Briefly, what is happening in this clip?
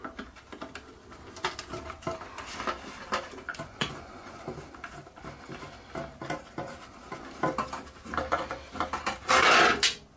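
Thin tin-plate cylinder lagging and its brass banding being worked off a steam engine cylinder: metallic rattling, scraping and small clinks.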